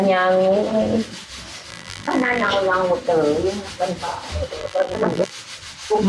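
Women's voices in about four separate phrases with short pauses between them, some vowels drawn out.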